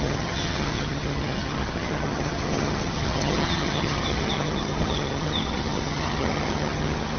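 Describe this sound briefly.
Small waves washing up and lapping on a sandy beach, a steady surf noise.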